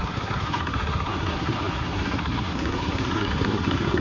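A concrete mixer's engine running steadily at constant speed while the mix is being made.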